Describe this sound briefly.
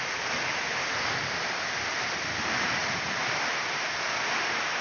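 Heavy rain and strong wind of a storm: a loud, steady hiss of pouring rain, with wind rushing through the trees.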